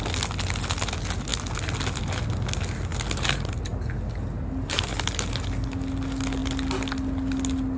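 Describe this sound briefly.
A foil snack bag of hot Cheetos crinkling and rustling in irregular spells as a hand digs in and pulls chips out.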